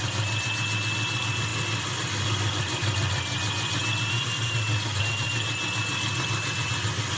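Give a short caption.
Drill spinning a 1¼-inch diamond hole saw as it cuts into granite.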